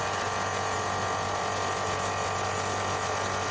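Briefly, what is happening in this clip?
Copper cylinder polishing machine running.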